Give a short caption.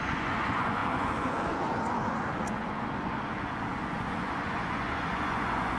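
City road traffic.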